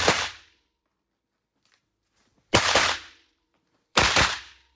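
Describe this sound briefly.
Pistol fire in an indoor firing range.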